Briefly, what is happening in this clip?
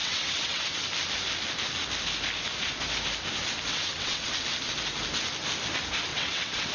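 Steady hiss of a water jet from a spray wand, spraying and splashing against a hanging wild hog carcass's bristly hide and onto concrete.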